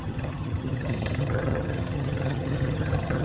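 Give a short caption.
Small DC micro motor spinning a homemade airplane propeller, a steady whirring hum.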